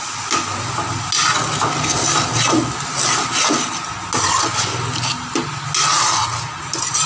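Metal spoon stirring chicken gravy in a pan, scraping against the pan in irregular strokes.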